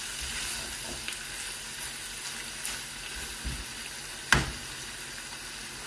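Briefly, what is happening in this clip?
Diced chicken breast, peppers and onion sizzling in a non-stick frying pan as a silicone spatula stirs them, with a few knocks of the spatula against the pan.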